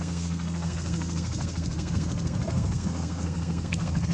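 Bell 206 JetRanger running on the ground with its rotor at speed just before liftoff: a steady turbine hum under the rapid, even beat of the two-bladed main rotor.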